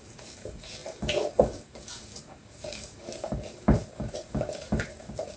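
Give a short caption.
Wooden spoon stirring thin icing in a plastic mixing bowl.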